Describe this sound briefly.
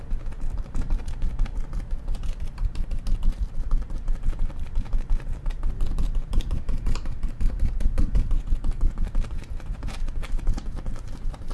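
Small paintbrush dabbing and stroking acrylic paint onto a stretched canvas on an easel: a quick, continuous run of soft taps and scratches of bristles against the canvas.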